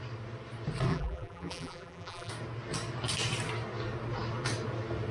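Comic books and plastic bags rustling in short crisp bursts as they are handled, with a single knock about a second in. A steady low hum from a fan heater runs underneath.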